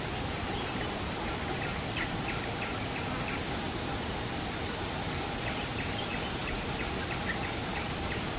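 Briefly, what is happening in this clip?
Steady, high-pitched chorus of insects such as crickets or cicadas in forest.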